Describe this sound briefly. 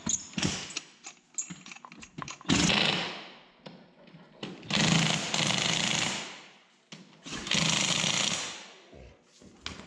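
Cordless power driver spinning lug nuts onto an ATV wheel in about five short bursts.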